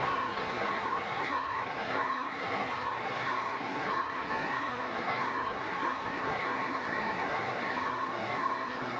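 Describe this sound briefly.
A mobile crane's diesel engine running steadily.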